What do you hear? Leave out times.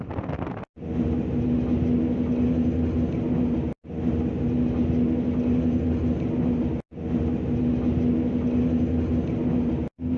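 Car driving along a road.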